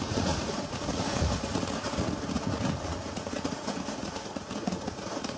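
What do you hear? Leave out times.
Ground firework fountain spraying sparks with a steady hiss, thick with fast crackling pops.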